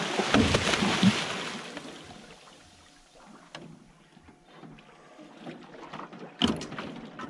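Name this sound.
water splashing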